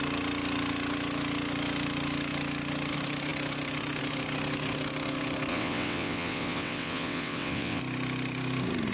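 Small gasoline engine of a portable 50 gpm dewatering pump running steadily at speed, pumping water out of a flooded boat. Near the end its pitch drops as it winds down.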